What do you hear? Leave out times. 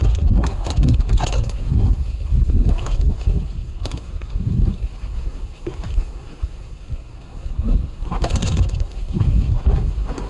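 Mountain bike riding fast down a rough dirt trail: a constant low rumble from the tyres and frame over the bumpy ground, broken by many sharp knocks and rattles as it hits roots and rocks.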